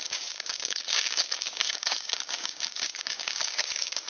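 Foil FIFA 365 trading-card packet crinkling as it is torn and pulled open by hand, a dense run of sharp crackles.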